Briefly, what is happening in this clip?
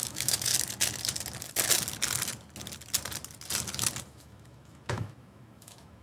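Sports cards and pack wrappers being handled: faint, irregular rustling, crinkling and light clicks as cards are slid and flipped.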